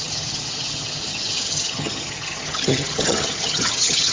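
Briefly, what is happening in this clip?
Tap water running into a stainless steel bowl of parboiled beef in a steel sink, a steady splashing hiss.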